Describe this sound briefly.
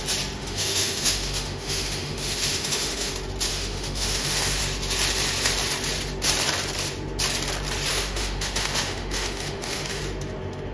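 A steady low hum from an induction cooktop's cooling fan.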